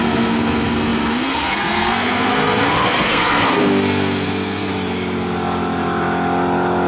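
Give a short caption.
Two drag-race cars, a turbocharged LSX-engined first-gen Camaro and a ProCharger-supercharged fifth-gen car, launching and accelerating hard, their V8s climbing in pitch through the pass. The sound is heard in three cuts.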